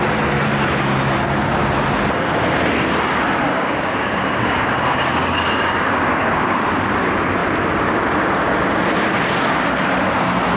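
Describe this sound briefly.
Road traffic: double-decker bus and car engines running with tyre noise.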